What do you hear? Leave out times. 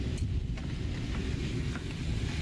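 Ribeye steaks sizzling in butter in a frying pan on a portable gas stove, under a heavy, steady rumble of wind on the microphone. A few light clicks come and go.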